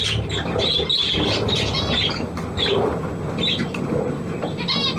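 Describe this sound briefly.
Several budgerigars chattering and warbling almost without pause, with short squawks and clicks mixed in.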